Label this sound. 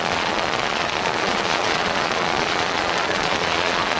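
firecrackers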